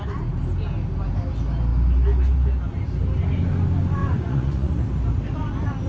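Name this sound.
bus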